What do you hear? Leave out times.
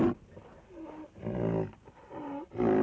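White rhinoceros calling.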